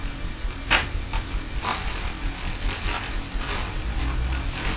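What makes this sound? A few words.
plastic bag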